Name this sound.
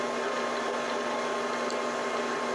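bandsaw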